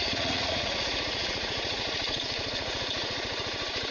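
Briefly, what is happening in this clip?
Dual-sport motorcycle engine running while riding a dirt road, its pitch rising and falling a couple of times with the throttle.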